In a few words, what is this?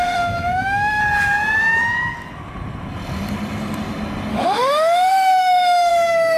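fire truck siren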